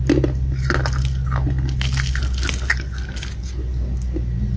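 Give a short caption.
A thin, dry, brittle slate-pencil 'roti' disc cracking and snapping as fingers break it apart.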